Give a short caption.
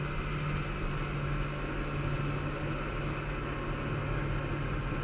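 Snowmobile engine running at a steady pitch while the sled moves across the snow.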